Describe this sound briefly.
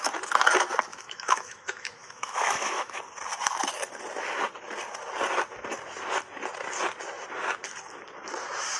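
Dense crunching and crackling of a frozen flavoured ice block being bitten and chewed, mixed with a metal spoon scraping pieces off the ice.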